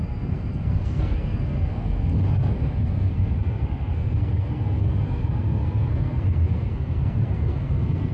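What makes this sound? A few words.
subway train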